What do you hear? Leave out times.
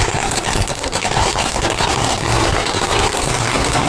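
Supercharged nitromethane-burning V8 drag-racing engine running loud.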